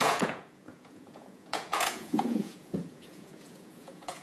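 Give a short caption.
Air Warriors Predator toy foam-dart blaster being primed and fired: sharp plastic snaps and clacks in about four short clusters.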